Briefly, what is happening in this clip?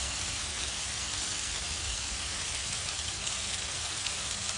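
Sleet falling in a steady hiss of ice pellets.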